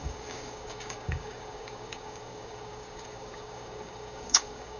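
Small precision screwdriver clicking against tiny screws and the metal frame of an iPhone 3GS being taken apart: a few light, scattered ticks, the sharpest about four and a half seconds in, over a faint steady hum.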